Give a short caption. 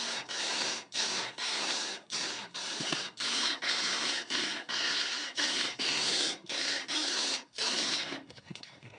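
Water jet from a hand-held spray nozzle hissing against a screen-printing screen as it washes out the emulsion to bring the stencil clear.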